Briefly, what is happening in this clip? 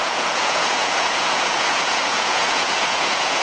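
Mountain stream rushing and splashing down over boulders in small waterfalls, a steady loud rush of water.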